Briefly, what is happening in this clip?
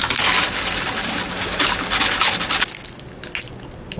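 Plastic food packets crinkling and rustling as they are torn open and emptied into a bowl.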